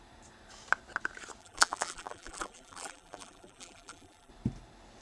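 Plastic powder jar and its lid handled by hand on a table: a few light clicks and taps, with one soft knock near the end.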